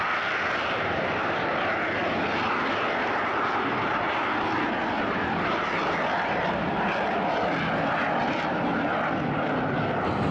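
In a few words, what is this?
jet engine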